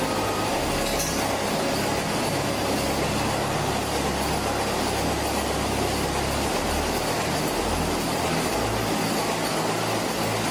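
Passenger train running past, a loud steady rumble of its carriages rolling on the rails.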